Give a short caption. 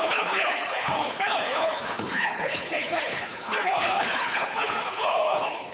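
Gym sound of a girls' basketball game in play: many voices of players and spectators overlapping throughout, with a basketball bouncing on the hardwood floor, echoing in the hall.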